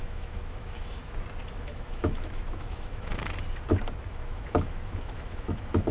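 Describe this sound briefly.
Juvenile great spotted woodpecker on a wooden post.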